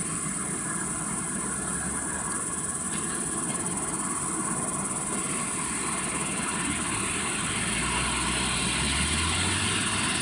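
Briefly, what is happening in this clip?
Suburban electric multiple-unit train approaching on the rails.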